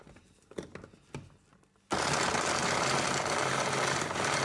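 A few faint clicks, then about two seconds in an electric hand blender's motor switches on and runs steadily in its chopper bowl attachment, the blades chopping marinated pearl onions, fried onion and yellow pepper into a paste.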